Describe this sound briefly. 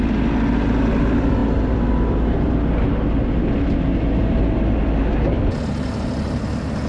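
Diesel engine of a Mahindra compact tractor with a front loader, running steadily while it works dirt. The drone changes abruptly several times as the clips cut.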